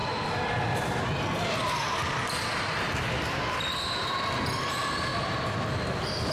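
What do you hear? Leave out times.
Basketball game sounds in a gym: the ball bouncing on the court amid players' and spectators' voices, echoing in the large hall.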